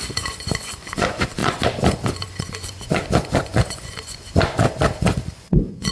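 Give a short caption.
Starch-coated potato sticks knocking and clinking against the sides of a glass mixing bowl as the bowl is shaken to coat them in cornstarch.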